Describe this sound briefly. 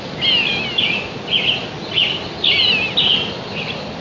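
A small songbird twittering faintly.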